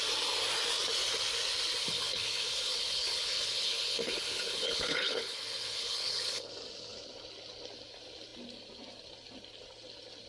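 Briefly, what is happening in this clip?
Chunks of meat sizzling in hot oil in a metal cooking pot, with knocks and clinks as they are stirred against the pot.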